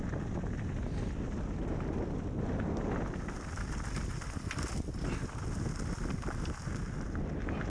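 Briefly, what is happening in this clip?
Heavy wind noise buffeting the microphone during a fast mountain-bike descent, over the rumble and crunch of tyres rolling on a loose gravel track.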